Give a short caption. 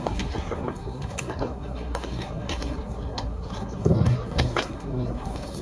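A man chewing a mouthful of cheese pide close to the microphone.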